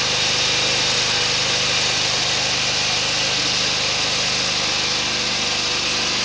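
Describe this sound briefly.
A Simplicity 7010 garden tractor's 10 hp Briggs & Stratton engine running at a steady speed after a carburetor clean and adjustment.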